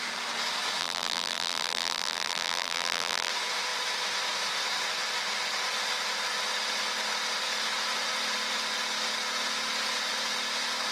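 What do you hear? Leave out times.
Electric hand blender running on its mini chopper bowl, whizzing buttermilk and blue Stilton into a dip: a steady motor whine that holds one pitch without a break.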